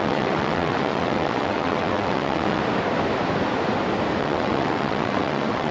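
Fast-flowing river rushing through rocky rapids: a steady, even rush of water.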